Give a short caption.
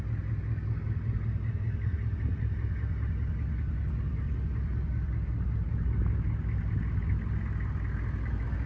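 1999 GMC Sierra dually's 6.5-litre turbo-diesel V8 idling steadily.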